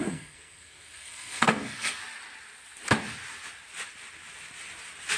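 Bundles of harvested rice stalks beaten by hand against a wooden plank bed to knock the grain loose: three sharp thwacks about a second and a half apart, with rustling straw between them.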